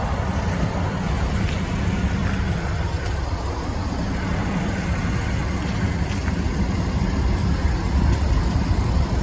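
Wind buffeting a phone microphone: an uneven low rumble that grows a little louder near the end.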